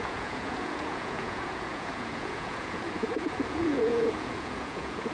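Feral pigeons cooing: a few low coos, the clearest about three and a half seconds in, over a steady background hiss.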